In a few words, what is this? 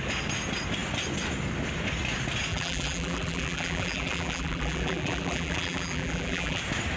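freight train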